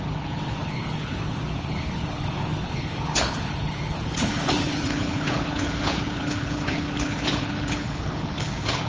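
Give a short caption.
Italpresse panel press line running with a steady mechanical hum.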